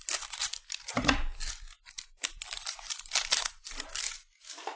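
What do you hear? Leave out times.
Foil wrapper of a Bowman Chrome trading-card pack crinkling and tearing as the pack is handled and ripped open, in a series of irregular crackly bursts.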